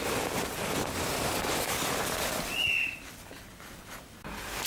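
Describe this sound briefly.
A bunch of keys jangling and scraping in a door lock, in several bursts mixed with rustling and handling noise.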